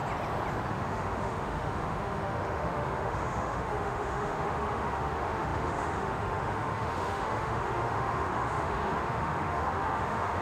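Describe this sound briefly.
Steady rushing of flowing river water, with faint high chirps of small birds now and then.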